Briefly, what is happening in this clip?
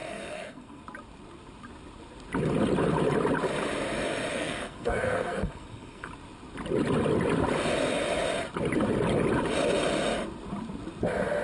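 Scuba diver breathing through a regulator, heard underwater.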